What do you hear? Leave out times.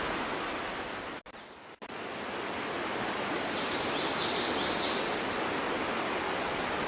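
Steady rushing outdoor background noise.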